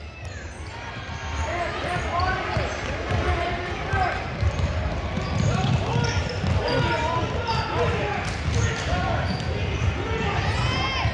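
Basketball being dribbled on a hardwood gym floor, with players' running feet and indistinct voices of players and spectators echoing in a large gym.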